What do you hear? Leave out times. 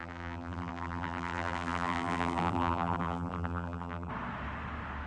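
A road vehicle passing.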